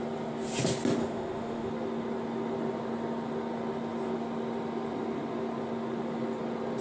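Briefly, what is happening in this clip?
An induction hob running at full power with a steady electrical hum from its cooling fan. Over it come a few short knocks and clunks as a pan is moved on the glass top.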